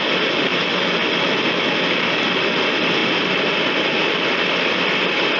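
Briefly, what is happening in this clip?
Small hybrid rocket motor firing on a test stand: its exhaust gives a steady rushing hiss with a few sharp crackles.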